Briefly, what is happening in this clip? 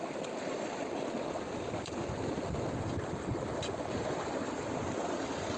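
Steady rush of irrigation water running from a pipe along a shallow field channel, with wind on the microphone. A few sharp clicks are heard now and then.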